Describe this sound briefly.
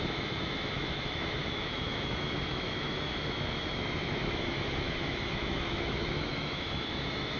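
Swann QuadForce quadcopter's four electric motors and propellers whining steadily, picked up close by the drone's own camera microphone, the pitch wavering slightly as it climbs and holds its hover.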